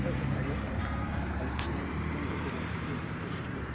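A motor vehicle's engine running close by: a low, steady hum that eases off after about two and a half seconds, with faint voices of people talking underneath.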